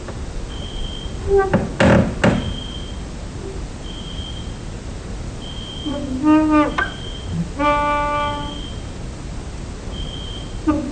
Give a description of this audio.
cricket outside, exercising creaking with wooden doors inside